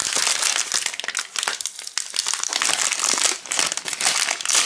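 Magnum ice-cream bar wrapper crinkling and crackling as it is handled and opened by hand, a dense run of crackles.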